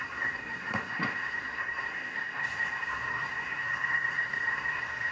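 Thermomix TM6 running as it cooks soup, giving a steady high whine. Two light clicks come about half a second in, and a low hum comes in about two seconds in.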